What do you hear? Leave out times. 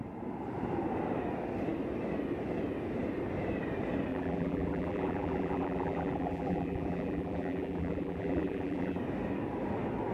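TGV trainset running past the platform: rumble and rush of wheels on rail with a faint high whine.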